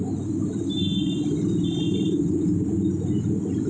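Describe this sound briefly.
Railway flat wagons rolling slowly past.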